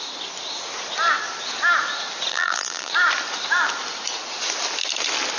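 A crow cawing, a run of five short caws a little over half a second apart, starting about a second in. A few short, sharp ticks follow near the end.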